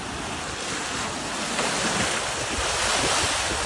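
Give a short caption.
Wind buffeting the microphone over the wash and splash of shallow sea surf, a steady rushing noise that grows gradually louder.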